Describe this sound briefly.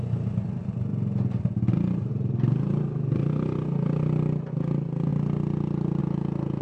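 ATV engine running and revving under load as it tows a riding mower on a chain.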